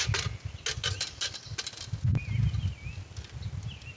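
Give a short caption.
Handling noise as a man moves to a tripod spotting scope and looks through it: a short rustle.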